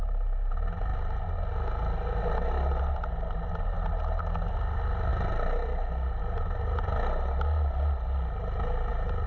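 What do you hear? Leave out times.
Off-road motorcycle engine running continuously as the bike is ridden, its revs rising and falling.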